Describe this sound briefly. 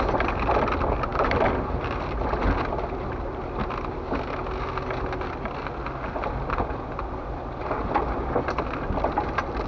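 Inside the cab of a 4x4 crawling over a rocky, wet trail: tyres crunching over rock and gravel, with scattered knocks and rattles and a faint low engine hum underneath.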